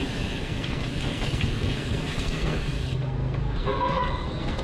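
Steady road and wind noise from a mountain bike being ridden on pavement: tyres rolling and air rushing past the handlebar-mounted camera. A brief pitched sound stands out about four seconds in.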